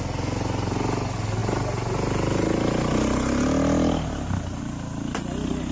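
ATV engine revving as the quad pulls away, the revs climbing for a second or so, then dropping off. A single sharp click follows a little later, and the engine picks up again near the end.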